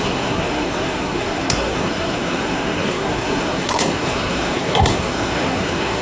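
Spoon clinking against a glass bowl while smoothing a thick berry smoothie: four short sharp clinks, a faint one and then three louder ones in the second half, over a steady room hiss.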